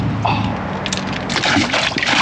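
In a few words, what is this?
splash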